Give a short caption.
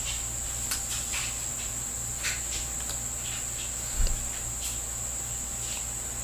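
Low-level room tone: a steady low hum under a steady high-pitched whine.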